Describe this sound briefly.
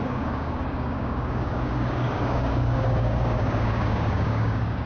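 Road traffic.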